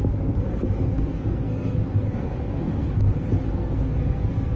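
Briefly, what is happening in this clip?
Street ambience of a city centre: a steady low rumble of distant traffic, with faint taps at about walking pace, typical of footsteps on stone paving.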